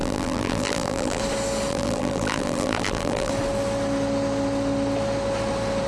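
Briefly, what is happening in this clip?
Case 580L Turbo backhoe's Cummins turbo diesel running steadily under load as the backhoe digs out mud, with a steady whine and a few knocks from the boom and bucket.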